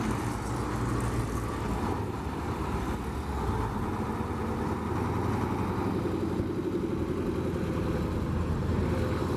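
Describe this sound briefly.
KAMAZ 53213 truck crane's V8 diesel engine running steadily at low speed, with street traffic passing.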